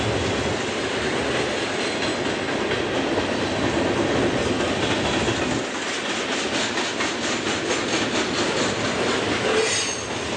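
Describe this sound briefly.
Freight train cars rolling past: steel wheels clicking over the rail joints in a steady clatter.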